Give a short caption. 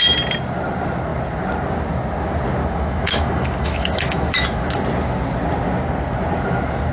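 Small metal parts of a disassembled Abu Garcia Ambassadeur 1500C baitcasting reel clinking and clicking against each other and against metal parts dishes as they are handled, in scattered sharp taps, some ringing briefly.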